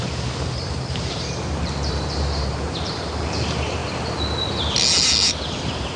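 Outdoor ambience with small birds chirping repeatedly over a steady low hum, and two short buzzing bursts about four and a half seconds in and again at the end.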